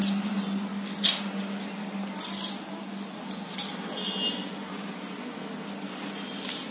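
Light clicks and clinks of a cockatiel's claws and beak on the wire bars of its cage, over a steady low hum, with a short high note about halfway through.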